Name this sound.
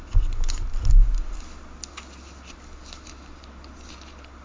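plastic bottle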